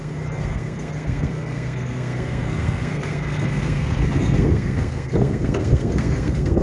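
A motor vehicle's engine running close by with a steady low hum, growing louder and busier in the second half.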